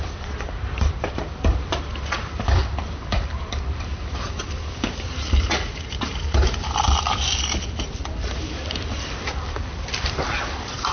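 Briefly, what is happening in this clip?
Dry cat food tipped from a plastic scoop onto pavement and a cat crunching the kibble: scattered sharp clicks and rattles.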